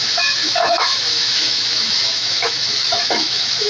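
Chicken and diced sweet peppers sizzling steadily in a skillet while they are stirred with tongs, with a few soft scrapes and clicks of the tongs against the pan.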